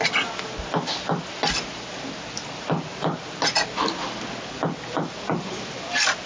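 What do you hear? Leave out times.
Chef's knife slicing sea squirt flesh on a plastic cutting board.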